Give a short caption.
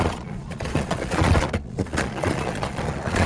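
Hot Wheels blister packs (cardboard cards with plastic bubbles) rustling, crackling and clattering against each other as a hand sorts through a bin of them. The clatter comes in irregular spurts over a steady low hum.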